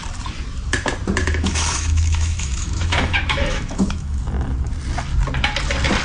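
Hand pump sprayer misting liquid in short hissing spurts, mixed with small clicks and crinkling from hands working wet paint protection film. A low steady hum runs underneath.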